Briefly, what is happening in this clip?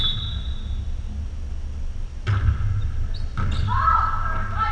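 Indoor volleyball rally in a gym.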